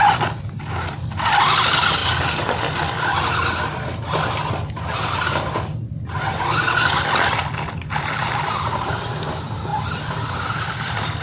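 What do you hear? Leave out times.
Electric drive motors of a Revolt RC stunt car with large foam wheels, running in short stop-start surges as it is driven over stone paving.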